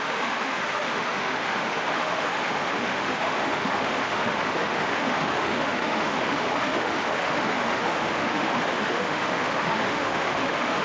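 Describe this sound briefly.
Shallow creek water running steadily over rocks and a small cascade.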